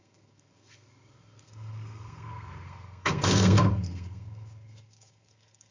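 Handling noise from things being moved and picked up: a sudden loud clatter about three seconds in fades out over a second or so. A faint low hum sits under it, with a few small clicks afterwards.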